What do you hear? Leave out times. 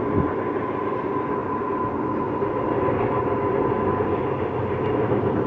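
Double-stack container cars of a freight train rolling past: a steady rumble of wheels on rail, with a thin steady whine running through it and a few sharp knocks.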